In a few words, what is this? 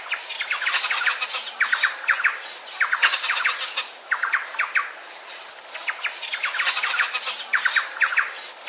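parrot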